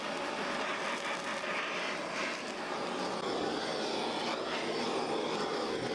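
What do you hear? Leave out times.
Handheld butane gas torch burning with a steady, loud hiss as its flame is played over raw lamb ribs to singe off the wool.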